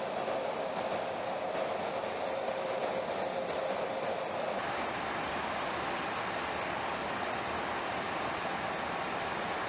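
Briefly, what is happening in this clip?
Steady rushing noise of an aircraft in flight heard from inside its cabin, the drone of the engines mixed with airflow over the fuselage.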